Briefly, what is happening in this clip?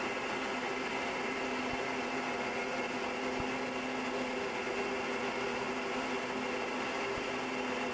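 Short Tucano's Garrett TPE331 turboprop engine and propeller running steadily in flight: a constant drone with several held tones over a broad hiss.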